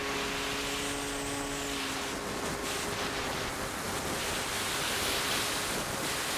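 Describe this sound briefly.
Ares Gamma Pro RC floatplane in flight, its electric motor and propeller giving a steady hum under a heavy rush of wind over the onboard microphone.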